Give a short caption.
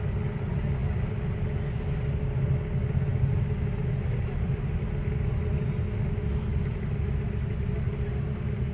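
Steady low engine rumble with a constant hum, from a moored ferry's engine running at the pier.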